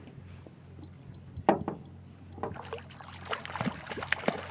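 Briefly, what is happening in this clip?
Hooked fish splashing at the surface beside a small boat as it is played and netted, in two spells of splashing.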